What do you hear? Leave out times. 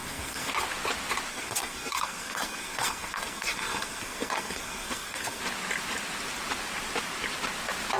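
Handling sounds of eating and clearing up at a wooden table: chopsticks clicking and scraping in an aluminium foil tray, the foil crinkling, and slurps.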